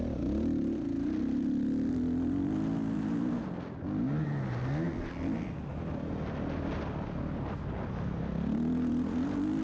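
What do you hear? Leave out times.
A vehicle engine revving.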